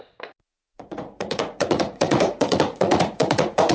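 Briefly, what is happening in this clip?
Galloping clip-clop hoofbeats.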